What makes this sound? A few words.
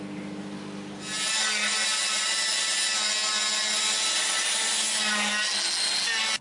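angle grinder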